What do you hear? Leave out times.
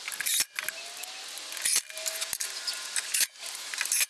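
Screws being fastened into a plywood box with a DeWalt cordless drill/driver: short, irregular bursts of sharp metallic clicks and rattling.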